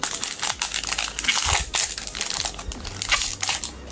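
Foil wrapper of a Pokémon booster pack crinkling as it is handled and opened, in quick irregular crackles.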